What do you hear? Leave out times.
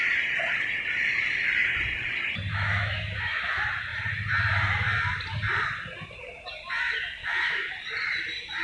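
A steady high hiss.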